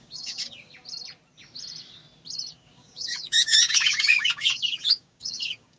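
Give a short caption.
A flock of budgerigars chirping, short high chirps repeated throughout, swelling into dense stretches of chattering several times.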